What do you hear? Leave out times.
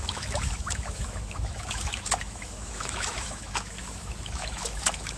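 Kayak paddle strokes in calm canal water: irregular small splashes and drips as the blades dip in and lift out, over a low steady rumble.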